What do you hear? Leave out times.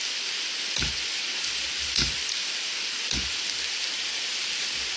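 Wetterlings Bushman axe chopping into the trunk of a standing dead tree.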